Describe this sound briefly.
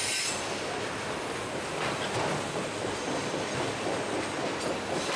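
Autorack freight cars rolling past with a steady rumble and rattle.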